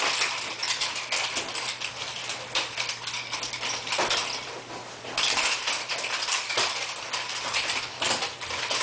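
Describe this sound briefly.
Freshly cleaned and re-lubricated ball-bearing swivel nunchaku being spun in freestyle: the metal chain rattles and jingles without a break, with sharper knocks here and there.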